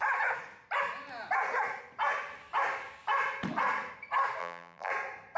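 Young German Shepherd female barking repeatedly at a decoy in protection-dog agitation work, about two barks a second, steady and loud.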